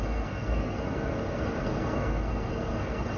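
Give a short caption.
Cabin noise of a Fokker 100 taxiing, its rear-mounted Rolls-Royce Tay turbofans running at low thrust as a steady hum with a few held tones over a deep rumble.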